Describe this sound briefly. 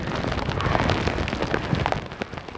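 Heavy rain and strong gusting wind in a storm.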